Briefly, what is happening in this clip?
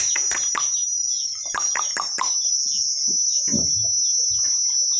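Crickets chirring in a steady high-pitched drone.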